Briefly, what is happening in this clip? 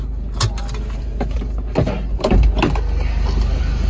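Steady low hum of the Range Rover Evoque's 2.0-litre turbocharged four-cylinder idling, heard from inside the cabin.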